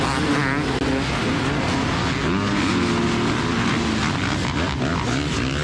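A pack of off-road dirt bikes accelerating away from a race start together, many engines revving hard at once, their pitches rising and falling over one another.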